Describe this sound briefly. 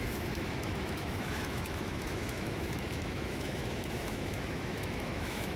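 Wind buffeting the phone's microphone: a steady, gusty low rumble.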